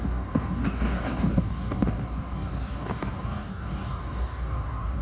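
A steady low rumble with scattered short knocks and rustles from a phone carried by someone walking across dirt.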